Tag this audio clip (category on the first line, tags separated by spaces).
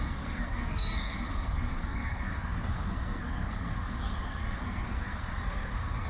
Soundscapes > Nature
alice-holt-forest phenological-recording meadow nature natural-soundscape raspberry-pi soundscape field-recording